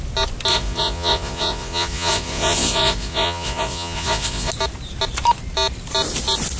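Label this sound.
metal detector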